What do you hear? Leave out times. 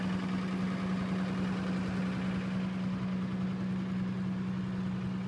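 Diesel generator engine running steadily at constant speed: an even, unchanging drone.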